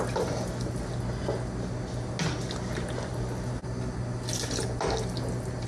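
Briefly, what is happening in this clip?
Thin rice-flour slurry poured from a glass measuring jug into a steel stockpot of soup while it is stirred, with a few light knocks and clinks of utensils against the jug and pot.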